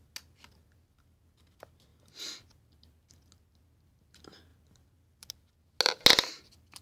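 Scissors snipping a small piece of paper: a scatter of short, sharp clicks and brief crisp cuts. About five and a half seconds in comes a louder knock and rustle of handling close to the microphone.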